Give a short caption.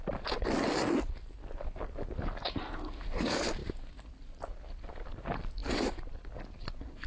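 A person eating noodles close to the microphone: several loud, drawn-out slurps of noodles.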